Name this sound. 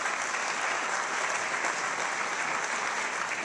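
applause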